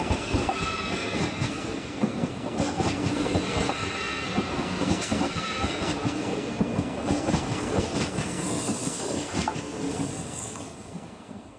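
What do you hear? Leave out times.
ICE 4 (class 412) electric train rolling past close by. Its wheels click over the rail joints while high whining, squealing tones rise and fade in waves.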